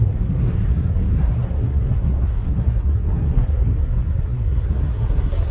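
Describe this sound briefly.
Wind buffeting the camera microphone on a moving motorcycle: a steady heavy rumble, with the motorcycle's engine droning faintly underneath.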